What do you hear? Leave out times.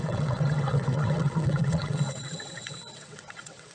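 A scuba diver breathing through a regulator underwater.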